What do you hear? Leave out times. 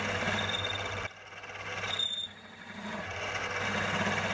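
Small bench metal lathe running, turning a sector arm on its faceplate while the tool is fed in, with a steady motor hum.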